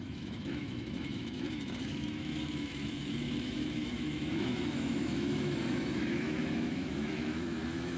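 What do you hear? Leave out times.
Several motocross bikes running and revving together, a dense mix of engine notes whose pitch rises and falls.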